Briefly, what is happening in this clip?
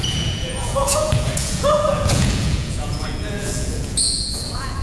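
Indistinct, echoing voices in a large gym, with several thuds and a few short, high squeaks typical of athletic shoes on a hardwood court.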